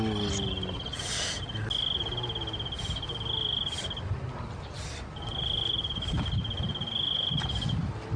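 An insect trills in a high, rapidly pulsed buzz, in three stretches of about two seconds each with short gaps between. At the start a falling, chime-like tone fades out, and a few light knocks and rustles come from handling near the fire.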